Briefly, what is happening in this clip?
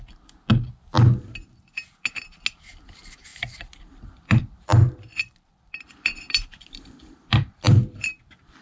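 A soft-blow hammer taps a socket held over a valve, driving it into the seat of a Massey Ferguson 35X fuel lift pump body. There are about fifteen sharp knocks in irregular clusters of two or three, some with a short metallic ring, and lighter clinks of metal between them.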